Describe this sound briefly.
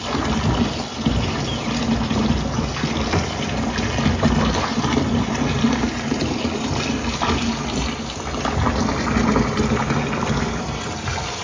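Bathtub faucet running, pouring a steady stream of water into a foam-filled bath.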